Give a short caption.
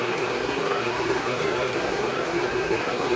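A steady mechanical drone with hiss, holding one level throughout with no breaks or changes.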